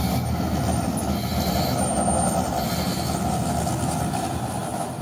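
Recorded rocket-launch rumble: a loud, deep, steady roar that fades out near the end.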